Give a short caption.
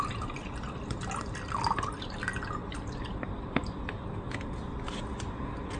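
Liquid herbal medicine poured from a plastic pouch into a ceramic mug.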